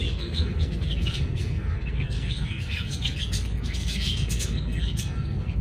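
Caged aviary birds chirping, with many short, high chirps overlapping throughout, over a low rumble.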